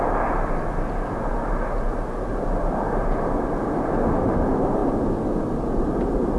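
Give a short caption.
Twin jet engines of a Boeing 767 airliner at takeoff thrust through the takeoff roll, lift-off and climb: a loud, steady rushing noise.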